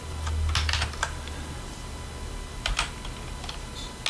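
Computer keyboard keys and mouse buttons clicking as shortcuts and selections are entered: a quick run of four or five clicks about a second in, then single clicks near three seconds and near the end. A faint low hum sits under the first second.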